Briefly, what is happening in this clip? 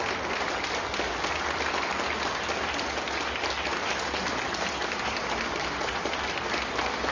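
Audience applauding: dense, steady clapping that breaks out all at once.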